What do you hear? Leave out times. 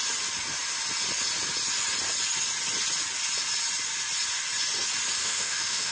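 Saddle-tank steam locomotive working a train, heard from just behind it: a steady, loud hiss of steam with faint, irregular knocks from the running gear and rails beneath it.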